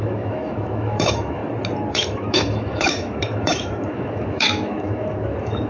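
A metal fork clinking against a plate about seven times as it stirs and lifts noodles: short, sharp taps with a brief ring. A steady low hum runs underneath.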